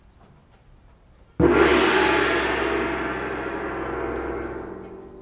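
A single strike on a metal percussion instrument about one and a half seconds in, ringing with many overtones and fading out over about four seconds.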